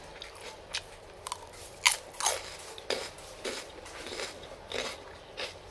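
Close-up crunching and chewing of raw bitter melon, a run of crisp crunches with the loudest pair a little after two seconds in.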